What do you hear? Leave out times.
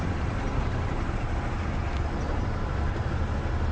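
Truck horn sounding two long blasts.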